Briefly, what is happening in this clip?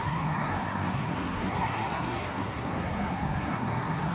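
Monster truck's supercharged V8 running loud as the truck drives across the dirt track, its pitch rising and falling with the throttle, heard across an open stadium over crowd noise.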